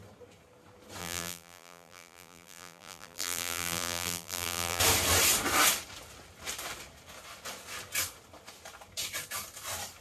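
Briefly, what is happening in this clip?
Peel ply being ripped off a cured epoxy-fibreglass laminate in several long tearing bursts.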